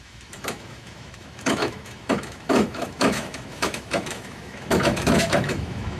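A string of irregular knocks and clunks of hard objects being handled, with a denser run of knocks about four and a half seconds in.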